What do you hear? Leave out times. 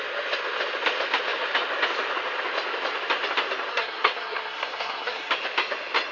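Steam locomotive working hard as it passes.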